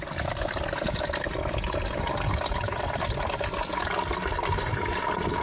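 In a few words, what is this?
water fountain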